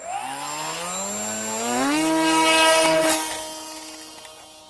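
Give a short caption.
Electric motor and propeller of an FX-79 Buffalo flying wing spinning up.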